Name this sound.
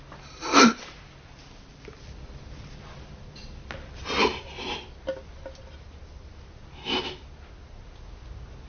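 crying man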